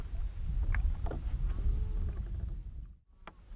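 Low, uneven rumble of wind and water noise on an open boat deck, with a few faint clicks and a short chirp; the sound drops out briefly near the end.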